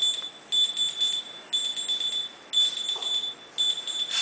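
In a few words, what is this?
RFID reader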